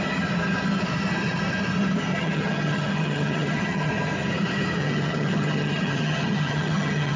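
Steady low mechanical drone with faint, steady high whining tones above it, running at an even level without a break.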